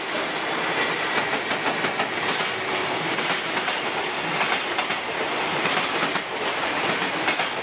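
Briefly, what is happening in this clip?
Container freight train hauled by an EF210 electric locomotive passing close by: a long, steady run of wheels clattering over rail joints, with brief high wheel squeals now and then.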